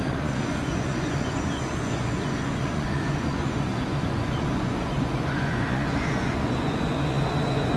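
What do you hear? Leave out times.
Low-floor electric tram approaching and passing close by.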